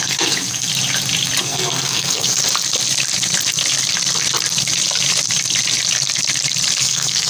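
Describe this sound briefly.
Batter-coated chicken wings deep-frying in hot ghee, a steady dense crackling sizzle of bubbling fat.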